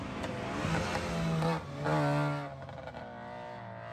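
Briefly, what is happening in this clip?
Rally car engine revving hard, its pitch climbing and falling again and again as it accelerates and changes gear.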